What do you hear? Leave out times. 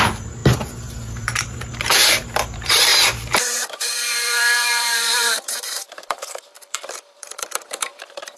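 Knocks and clicks of tools and metal parts being handled on a workbench.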